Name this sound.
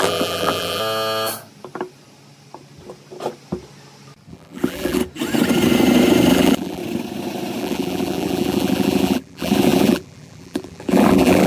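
drill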